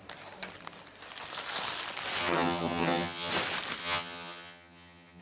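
Plastic rubbish bag rustling and crumpling, with four loud crunchy crinkles in the middle before it dies away.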